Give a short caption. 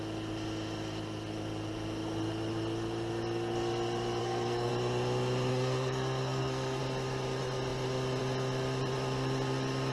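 Kawasaki ZX-9R inline-four engine through a Remus aftermarket exhaust, running at steady cruising revs.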